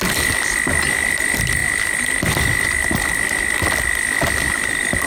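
Footsteps on the old, partly rotten timber sleepers of a steel railway bridge: about ten dull knocks at a steady walking pace, the loudest about two seconds in. A steady high-pitched drone runs behind them.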